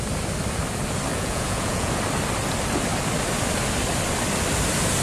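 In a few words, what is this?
ocean waves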